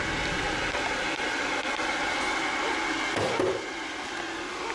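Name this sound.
noise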